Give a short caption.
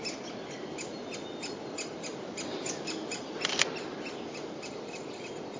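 Great spotted woodpecker nestling begging from the nest hole.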